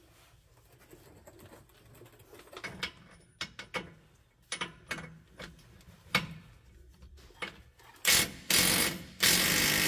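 Clicks and knocks of a socket and cordless impact wrench being fitted onto a nut, then, from about eight and a half seconds in, the impact wrench hammering in three loud bursts on a seized nut that does not break loose.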